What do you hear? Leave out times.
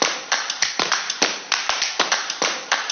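Rhythmic percussion of sharp claps and taps in a quick, steady pattern.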